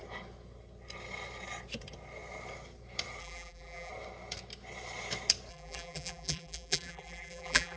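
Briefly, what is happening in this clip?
A handheld vegetable peeler scraping the skin off a piece of ginger root over a cutting board.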